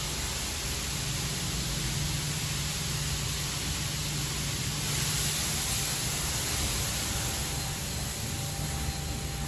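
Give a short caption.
Ryko Radius HT touchless car wash spraying a minivan.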